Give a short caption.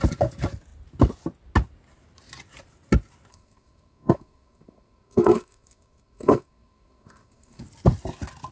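Split firewood clattering as pieces are pulled from a snow-covered stack and dropped onto a pile. The dry wood gives irregular sharp clacks, often two or three close together.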